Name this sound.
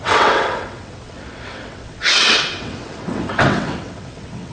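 breathing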